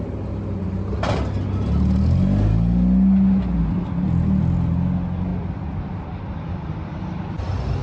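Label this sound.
car engine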